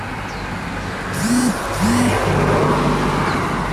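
A motor vehicle's engine revving up and back down twice in quick succession, then running steadily.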